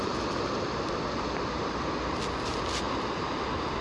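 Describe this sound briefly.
Fast river water rushing through a riffle and rapids, a steady loud wash, with wind buffeting the microphone.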